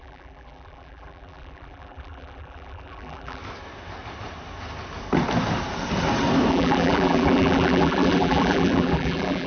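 A 2M62U two-section diesel locomotive, with two-stroke V12 diesel engines, hauls a passenger train past close by. Its engine and rail noise swell steadily, then jump sharply about five seconds in as the locomotive draws level, and the noise stays loud. Near the end the coaches' wheels click over the rail joints.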